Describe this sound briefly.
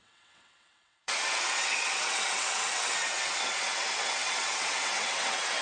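Ridgid R4513 10-inch portable table saw ripping a wooden board: its running blade and motor give a loud, steady whine under the cutting noise.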